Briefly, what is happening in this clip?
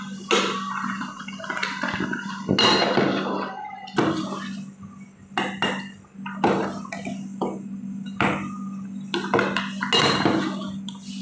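A metal spoon stirring vermicelli in a stainless steel pot, clinking against the pot's sides about a dozen times at uneven intervals.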